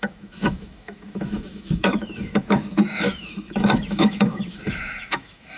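A screwdriver turns a quarter-inch bolt through a hole in a metal strap bracket, giving irregular clicks and clinks of metal on metal. There are a couple of short falling squeaks about two and three seconds in.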